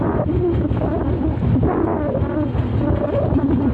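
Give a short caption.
A fishing boat's engine running steadily, with wind buffeting the microphone.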